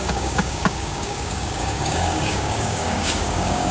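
Busy street ambience: a steady low rumble of traffic, with two sharp clicks about half a second in.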